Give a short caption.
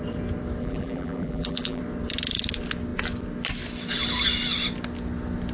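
Piscifun Alioz 300 baitcasting reel being worked on a cast.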